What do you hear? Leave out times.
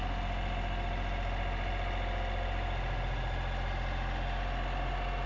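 Kioti CK3510 compact tractor's diesel engine idling steadily.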